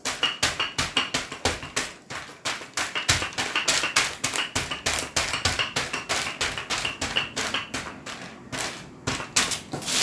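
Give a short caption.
Wooden rolling pin rolled back and forth over scone dough between sheets of baking paper.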